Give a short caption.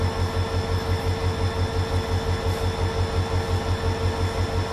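Diesel engine of a standing train running steadily.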